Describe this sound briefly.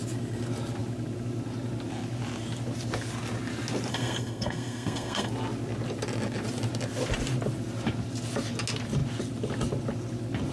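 Handling noise from a glossy speaker-dock cabinet being turned over and set down on a towel: scattered light knocks and clicks.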